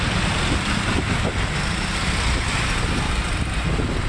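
Motorcycle engine running steadily while riding in city traffic, with road noise, heard from the rider's own bike.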